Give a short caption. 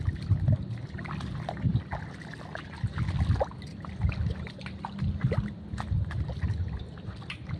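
Footsteps wading and sloshing through shallow water and mud, with many small scattered clicks and crackles and a few heavier low thuds.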